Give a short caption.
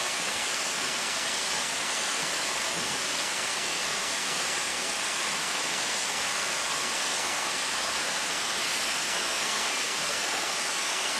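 Steady rushing cabin noise inside a Sydney Trains K-set double-deck electric train carriage on the move, with a faint steady high hum under it.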